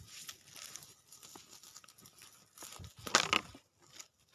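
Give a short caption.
Small campfire of twigs crackling with scattered sharp pops, mixed with rustling and crunching on snowy leaf litter.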